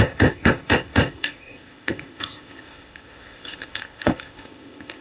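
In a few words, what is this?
hand tools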